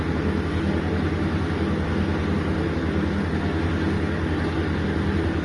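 A steady low droning hum with a faint hiss, even throughout.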